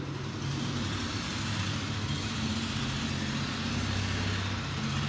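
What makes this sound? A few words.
vehicle engine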